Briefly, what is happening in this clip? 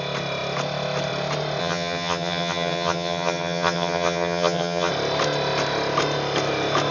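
Engine of an LS3 legged robot running steadily, driving its hydraulics.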